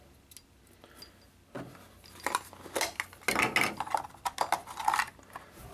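A small folding metal canister stove being handled and slipped into a hard plastic case: its folded pot-support arms clink and rattle. A few light clicks come first, then from about two seconds in a busy run of clinks to the end.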